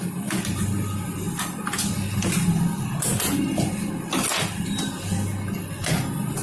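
Sharp plastic clicks and knocks as a RAM module is pressed into a motherboard's DIMM slot and its latch snaps shut, then a POST diagnostic card is pushed into the PCIe slot. About eight clicks, the loudest around halfway and another near the end, over a steady low hum.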